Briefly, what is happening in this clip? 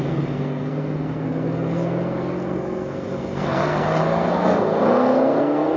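Dodge Challenger SRT Hellcat's supercharged 6.2-litre V8 at full throttle, accelerating hard through the gears. The engine note climbs in pitch again and again and drops back at each upshift.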